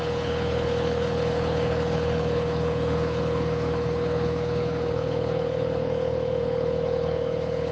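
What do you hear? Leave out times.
Caterpillar skid steer's diesel engine running steadily while the lift arm and bucket are worked, with a steady high whine over the engine that shifts in pitch slightly a couple of times.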